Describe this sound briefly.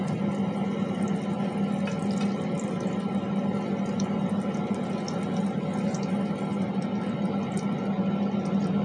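Marinated chicken cutlets sizzling steadily in hot oil in a frying pan, with a few faint light clicks.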